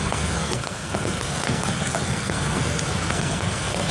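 Light rain pattering on forest leaves: a steady hiss with scattered sharp drip ticks at irregular intervals.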